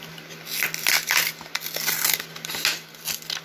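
Plastic wrapper of a 2021 Topps Series 2 baseball card pack being torn open and crinkled by hand: a handful of sharp crackles, loudest about a second in.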